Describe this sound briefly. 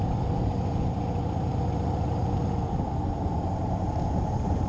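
Motorcycle engine running steadily while riding at road speed, heard muffled.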